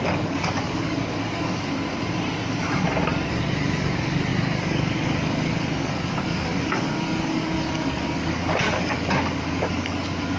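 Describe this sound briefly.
Backhoe loader's diesel engine running steadily under digging load, with occasional sharp knocks as the bucket scrapes and strikes soil and stones.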